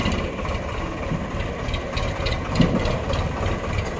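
Heavy diesel engine running under load, with short metallic clanks and rattles and a thud about three seconds in.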